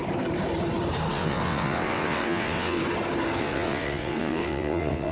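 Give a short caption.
A long CSX autorack freight train rolling past close by, a loud, steady rumble of wheels and railcars on the track. A mid-pitched tone comes and goes over the rumble.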